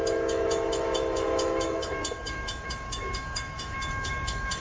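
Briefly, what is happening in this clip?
Amtrak passenger locomotive horn blowing for the grade crossing: one long blast.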